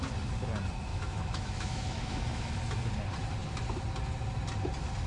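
Steady low engine hum, like an idling motor, with a few faint steady tones above it and scattered light clicks and clatter.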